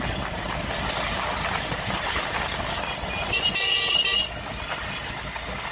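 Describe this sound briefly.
Steady low rumble of a moving road vehicle heard from on board.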